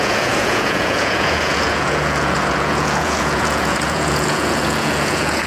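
Road traffic passing close by: tyre noise and engine hum of cars and a pickup truck. The engine hum grows stronger about one and a half seconds in and then stays steady.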